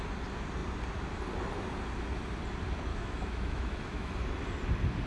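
Steady low rumble of urban outdoor background noise, with no distinct events standing out.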